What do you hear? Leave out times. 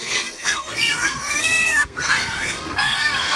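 Domestic pigs grunting.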